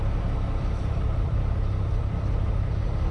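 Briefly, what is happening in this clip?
Cummins turbo-diesel truck engine heard from inside the cab while driving.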